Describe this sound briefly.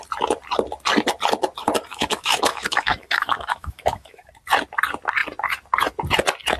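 Small dog chewing and crunching a whole raw cucumber, a rapid run of crisp bites with short pauses now and then.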